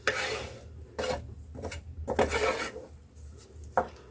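Spatula stirring chicken keema and peas in thin gravy in a coated kadai, scraping and sloshing in a few faint, uneven strokes.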